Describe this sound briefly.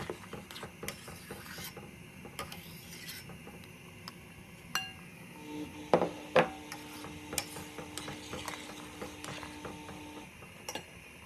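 Metal spoon scraping and clinking against a stainless steel pot and a glass bowl while foam is skimmed off boiling split peas, in many small, irregular clicks.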